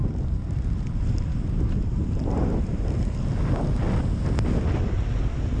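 Loud wind buffeting a helmet-mounted camera microphone as a mountain bike speeds downhill on a wet road in windy rain: a heavy, noisy rumble that swells and eases every second or so.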